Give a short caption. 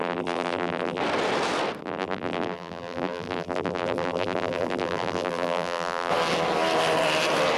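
Engines of several minimidget race cars running together on a dirt oval: a continuous, loud drone whose pitch rises and falls as the cars lap.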